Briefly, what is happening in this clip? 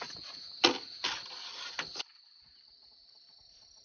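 Dry bamboo poles clattering and knocking together as they are sorted by hand, over a steady high insect buzz.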